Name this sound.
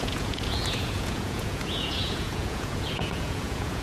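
bird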